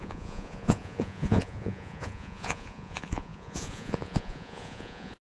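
Irregular clicks and knocks of gear being handled close to a chest-mounted camera, over a steady low rumble. The sound cuts off about a second before the end.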